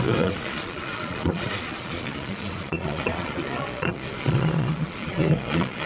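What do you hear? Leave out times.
Electric arc welding: the arc crackling steadily, with a handful of sharp knocks scattered through it.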